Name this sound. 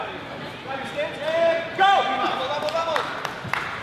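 shouting voices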